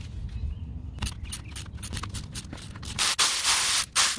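A hand ratchet clicking as it works a bell-housing bolt loose, then about three seconds in a pneumatic air ratchet runs with a loud hiss of exhaust air, stopping briefly once before starting again.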